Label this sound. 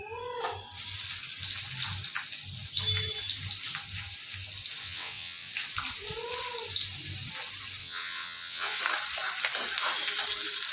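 frying onions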